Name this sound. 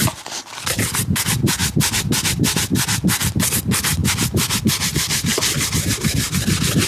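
shoe scrubbing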